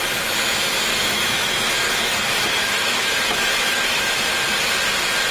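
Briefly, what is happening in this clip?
Boeing 737 MAX's CFM LEAP-1B turbofans running at low taxi thrust as the airliner rolls along the runway, heard inside the cockpit as a steady rushing hum with a thin high whine over it.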